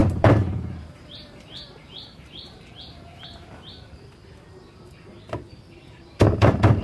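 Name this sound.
mortar and pestle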